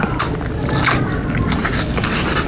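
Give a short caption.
Close-up chewing and biting of a mouthful of rice and braised meat, with many short sharp clicks scattered throughout.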